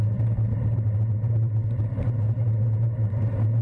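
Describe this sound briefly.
Loud, steady low hum and rumble of road travel and surrounding motor traffic, picked up by a camera mounted on a bicycle's handlebars while riding on a wet city street.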